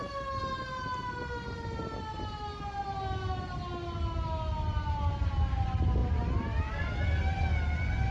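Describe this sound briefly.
Classic car engines rumbling as they roll past at parade pace, under a siren wailing.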